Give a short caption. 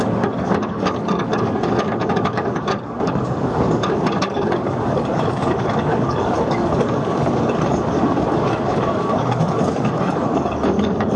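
A 2 ft narrow gauge tramway train running along the track, heard from on board the open carriage.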